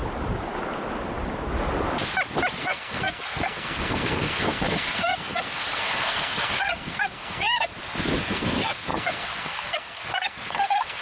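Fast, high river current rushing, with wind on the microphone. From about one and a half seconds in, an animal gives short, sharp calls again and again over the water, and these calls are the loudest sounds.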